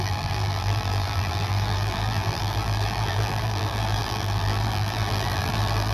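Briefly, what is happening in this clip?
John Deere 4320 tractor's diesel engine running steadily under load while pulling a field plow, growing louder as the tractor comes close and its note dropping as it passes.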